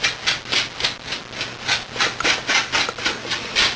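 Electric hair clippers running and cutting through hair on a head, with short rasping strokes repeating about four times a second over the motor's hum.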